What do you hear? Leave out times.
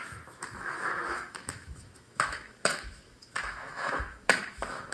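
A hockey stick clacking against a puck and a hard floor: sharp knocks at an irregular pace throughout.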